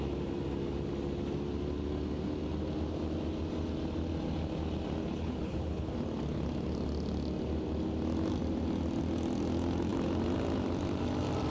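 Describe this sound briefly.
A motor vehicle's engine running steadily while on the move, over a constant low road and wind rumble.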